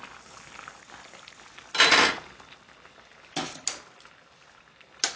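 Pot of green beans at a rolling boil, the water bubbling faintly. About one and a half seconds in there is a short, louder rush of noise, and a few sharp clicks follow later.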